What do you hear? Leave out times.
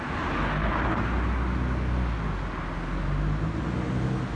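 Diesel double-decker buses running and pulling away, with a low engine rumble that rises and falls, and cars driving past close by. The traffic sound changes abruptly a few times.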